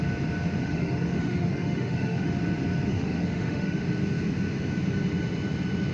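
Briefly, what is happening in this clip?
Steady cabin noise of a jet airliner in flight: the low, even rush of its engines and the airflow.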